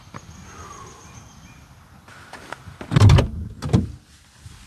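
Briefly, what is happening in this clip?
Ram pickup truck doors shutting with heavy thunks, several times.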